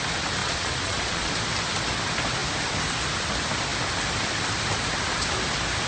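Rain falling steadily, an even hiss with no change.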